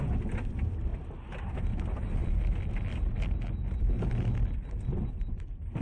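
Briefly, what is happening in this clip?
Car cabin noise of tyres on a wet highway, heard from inside the car.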